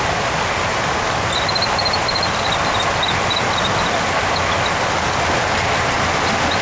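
Model grain train's hopper wagons rolling along the track in a steady, even rumble, with a run of faint high-pitched chirps from about one and a half seconds in.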